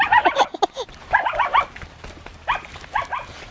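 A dog barking in quick runs of short, high yaps, about five runs of several barks each.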